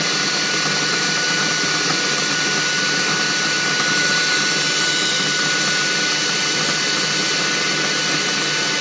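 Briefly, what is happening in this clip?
A few clicks.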